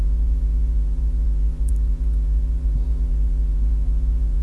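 Steady electrical mains hum with a stack of overtones, picked up in the recording's audio chain.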